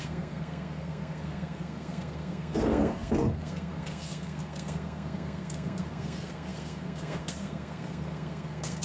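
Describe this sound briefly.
A wooden double-hinged gate swinging on its hinges.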